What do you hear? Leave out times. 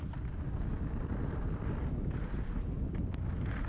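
Wind buffeting a GoPro's microphone on a mountain bike descending a downhill trail, over a steady low rumble with scattered clicks and rattles from the bike.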